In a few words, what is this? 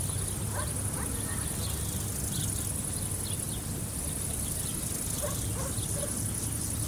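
insects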